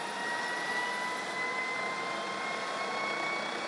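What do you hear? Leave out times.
MD Explorer NOTAR helicopter's turbine engines whining.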